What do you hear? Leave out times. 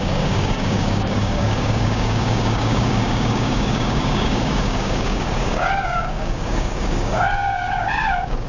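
Race truck's turbo-diesel engine running hard at racing speed, heard from inside the cab, its note rising and falling with throttle and gear changes.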